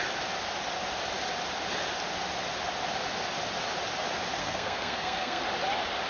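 Steady rain falling and pattering on the ground, a constant even hiss of drops. A brief sharp sound stands out just after the start.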